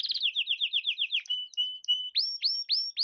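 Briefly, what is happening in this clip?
Domestic canary singing.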